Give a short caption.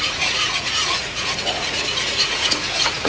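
Wire whisk stirring and scraping in a skillet of hot flour roux as milk is poured in to make gravy, with many small clicks against a steady sizzle from the pan.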